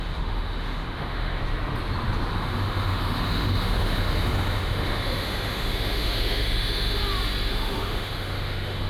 Guozhong Rd., Jinsha Township - In front of convenience stores
Small towns, In front of convenience stores, Traffic Sound